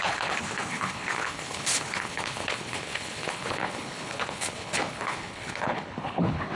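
A sheet of printing paper being peeled slowly off a freshly inked woodcut block, the paper pulling away from the tacky ink in a faint run of small ticks and crackles. The crackling thins out about five and a half seconds in.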